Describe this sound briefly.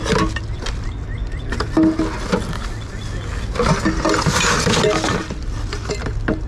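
Handling noise of fishing gear on a gravel bank: scattered sharp knocks and clinks around a plastic bucket and tackle bag.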